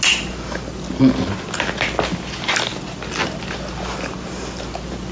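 Close-miked chewing of loaded French fries: a sharp mouth click just after the start, then a string of smaller chewing clicks that fade out over the next few seconds.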